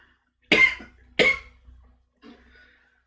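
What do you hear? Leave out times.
A man coughing several times.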